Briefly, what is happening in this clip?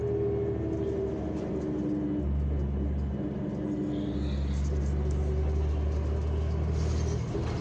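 City bus running, heard from inside: a steady low rumble with a humming tone above it.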